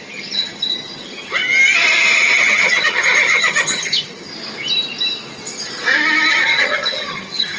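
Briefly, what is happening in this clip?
A horse neighing several times, each whinny a loud, fluttering call, with small birds chirping steadily in the background.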